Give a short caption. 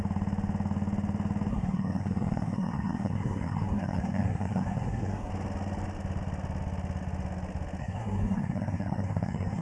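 A 1939 Red Panther Model 40's 250 cc single-cylinder four-stroke engine running under way, heard from the handlebars over a hiss of wind and wet-road noise. It runs loud and steady.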